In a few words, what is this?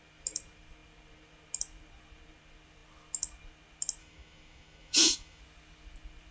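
computer mouse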